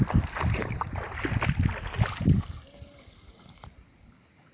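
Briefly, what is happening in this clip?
Water splashing and sloshing, with wind buffeting the microphone in uneven gusts.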